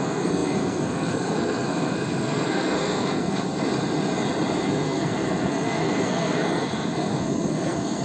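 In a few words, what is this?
gas torch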